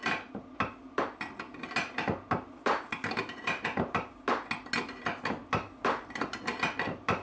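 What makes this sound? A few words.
ratchet wrench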